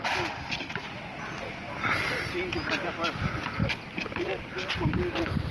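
Scattered sharp knocks of a ball bouncing and being kicked, and of footsteps, on a concrete court, with faint voices in the background.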